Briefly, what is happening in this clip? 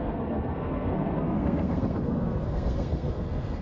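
CSX M403 manifest freight train's cars rolling past close by, a loud, steady rumble of steel wheels on rail.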